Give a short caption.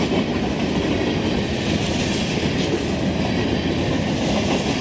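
Freight cars rolling past at close range: steady wheel and rail noise.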